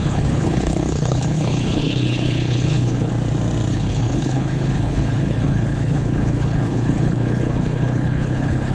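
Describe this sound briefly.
ATV engine running steadily at riding speed, heard from on board, with wind and tyre noise on the dirt road.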